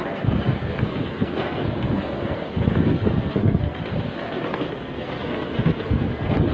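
Wind buffeting the phone's microphone in irregular low rumbling gusts over a steady background rush of noise.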